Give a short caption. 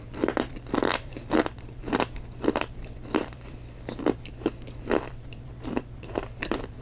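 Close-up ASMR biting and chewing of hard, dry Mexican clay pot treats.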